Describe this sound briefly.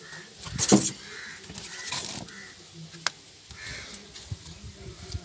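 Cardboard chainsaw box being opened and handled: flaps and packing rustling.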